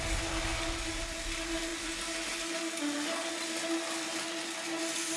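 Battery-powered Thomas TrackMaster toy train motors whirring steadily as the engines run on plastic track, a constant whine over a rattling hiss. The pitch dips briefly about two and a half seconds in.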